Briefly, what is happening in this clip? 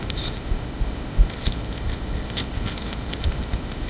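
Plastic soft-bait bags crinkling and rustling as they are handled and pulled out of a backpack.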